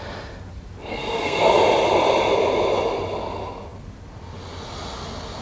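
A person breathing slowly and deeply, with one long, soft breath from about one and a half seconds in to nearly four seconds, and a fainter breath near the start.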